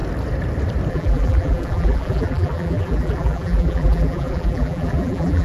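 Steady wind rumbling and buffeting on a handheld camera's microphone, a continuous hiss with a heavy, uneven low rumble.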